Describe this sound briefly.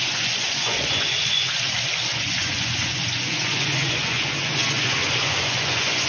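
Chicken pieces deep-frying in hot oil in an iron kadai.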